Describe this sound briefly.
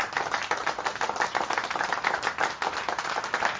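A crowd applauding, with many hands clapping at once.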